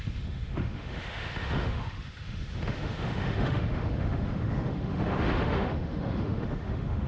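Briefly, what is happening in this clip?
Wind buffeting a GoPro microphone at downhill skiing speed, a steady low rumble, with skis hissing and scraping on freshly groomed snow in repeated bursts as the skier turns.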